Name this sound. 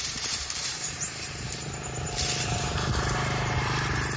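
engine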